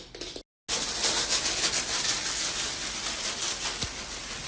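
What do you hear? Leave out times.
A piglet tugging and dragging sheets of paper towel on carpet, making crinkly rustling and tearing.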